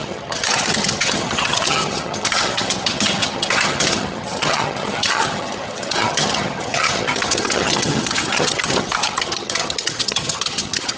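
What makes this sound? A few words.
tapping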